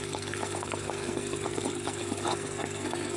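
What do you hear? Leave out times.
Two hedgehogs eating from a plastic tray: a run of irregular small smacking and chewing clicks, over a faint steady low hum.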